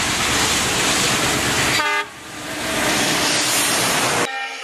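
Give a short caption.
Loud, heavy rumble of an approaching Indian Railways diesel locomotive and train.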